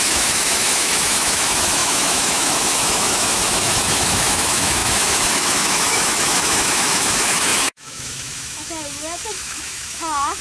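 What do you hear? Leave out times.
Water park play tower spraying and pouring water.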